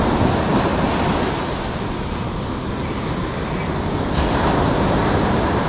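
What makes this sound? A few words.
ocean surf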